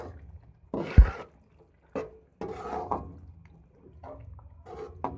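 Slotted metal spoon scraping and knocking against a wok while stirring chicken and vegetables in oil, in about five irregular strokes with wet, sloppy noises, two of them with a heavy knock near the start and about a second in.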